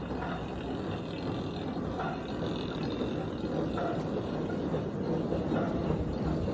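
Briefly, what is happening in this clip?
Non-woven dental bib making and folding machine running: a steady mechanical hum with a continuous clatter of many light clicks from its rollers and cutting and folding mechanism.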